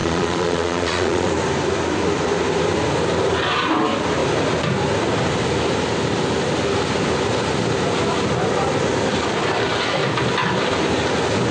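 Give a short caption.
Steady rushing noise of a large aluminium pot of watery masala gravy boiling hard over its burner.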